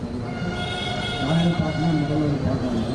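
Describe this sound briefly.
A man's voice through a handheld microphone and PA system.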